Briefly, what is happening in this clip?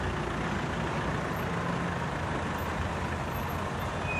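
Engines of a line of 4x4 off-road vehicles running as they move slowly along a street in convoy, a steady dense rumble. A few short high-pitched squeaks come over it.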